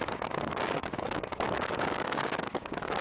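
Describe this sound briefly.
Wind buffeting a microphone in a moving car, gusting unevenly and distorting, over the steady road noise of the car driving alongside a freight train.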